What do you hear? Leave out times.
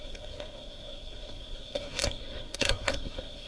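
Six shots from a Savage 93R17 .17 HMR bolt-action rifle, each a sharp crack with a brief echo.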